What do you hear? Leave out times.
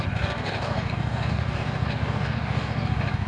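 Wood-Mizer LX150 portable band sawmill running, its engine humming under the hiss of the band blade sawing through a log.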